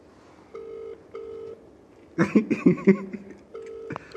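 A mobile phone on speaker playing the UK ringback tone while a call rings out: two double rings about three seconds apart, each a pair of short steady buzzing tones. Between them comes a short, loud burst of a person's voice.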